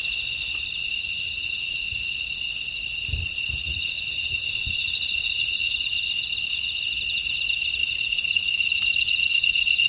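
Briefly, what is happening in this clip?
Night insect chorus: crickets and other insects trilling steadily at several high pitches.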